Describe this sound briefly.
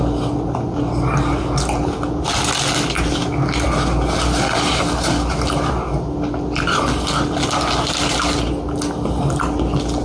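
A person chewing a mouthful of Subway turkey wrap (soft tortilla with turkey, lettuce and vegetables), with soft chewing and a few crunches. The sound is faint, over a low steady hum.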